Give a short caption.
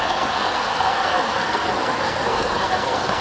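G-scale model train rolling along its garden track, heard from aboard a car: a steady rattle of wheels on the rails with a faint, even hum from the running gear.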